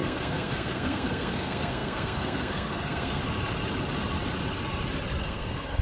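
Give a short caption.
Toyota 1JZ 2.5-litre inline-six idling steadily.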